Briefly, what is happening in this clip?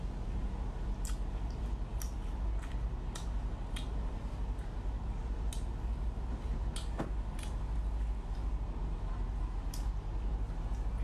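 Seafood shells being handled and pulled apart by gloved hands, giving scattered sharp clicks, over a steady low rumble.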